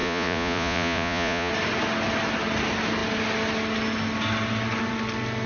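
Fully automatic horizontal hydraulic waste paper baler and its feed conveyor running: a steady machinery noise with a few even hums, and a deeper hum joining about four and a half seconds in.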